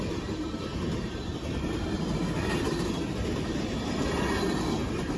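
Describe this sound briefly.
Empty coal cars of a freight train rolling steadily past a grade crossing: a continuous low rumble with the clickety-clack of steel wheels over the rail joints.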